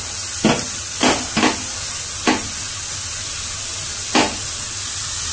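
Tadka of onion, whole coriander, cumin and dried red chillies sizzling steadily in desi ghee in a small tempering pan, just after asafoetida goes in. The utensil stirring it knocks sharply against the pan five times.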